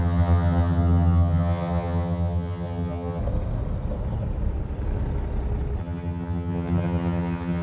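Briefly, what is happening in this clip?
Heavy diesel engine of a Kenworth T800 quad-axle dump truck running steadily.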